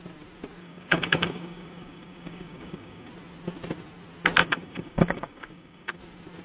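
Computer keyboard keys clicking in two short flurries of keystrokes, about a second in and again around four and a half to five and a half seconds, over a faint steady hum.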